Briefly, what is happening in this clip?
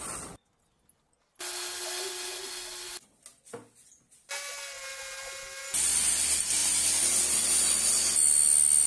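A series of short power-tool bursts on plywood, each cut off abruptly: motors running with a steady whine.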